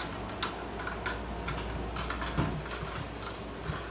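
Scattered light clicks and knocks of instruments and a wooden chair being handled as a mandolin player sits down beside an acoustic guitarist, with no notes played.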